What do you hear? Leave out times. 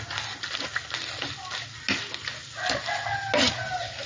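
A metal spoon scrapes and clanks against a metal wok as chopped duck meat is stir-fried over a fire.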